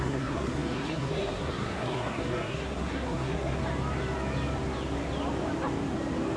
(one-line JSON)
{"title": "Stephanienufer, Mannheim, Deutschland - Sonnige Abendstimmung am Rhein", "date": "2022-05-26 18:52:00", "description": "Wasser (Rhein), Wind, Sonne, gelöste Stimmung der Menschen, urbane Hintergründe (Zug, Auto, Glocken), Motorboot, Vögel.", "latitude": "49.47", "longitude": "8.46", "altitude": "89", "timezone": "Europe/Berlin"}